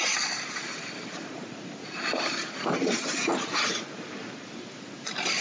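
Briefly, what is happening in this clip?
Paper pages of a colouring book being turned by hand: soft rustles of paper.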